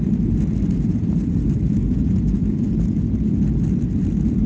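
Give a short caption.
Cabin noise of a Boeing 737-800 on its takeoff roll: a steady, loud low rumble of the engines at takeoff power and the wheels running down the runway.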